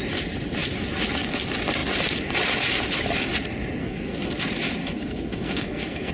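Two dogs digging and nosing into crusted snow and frozen ground: irregular crunching and scraping, loudest about two and a half seconds in.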